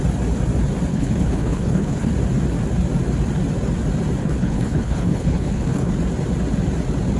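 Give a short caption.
Istobal in-bay automatic car wash running.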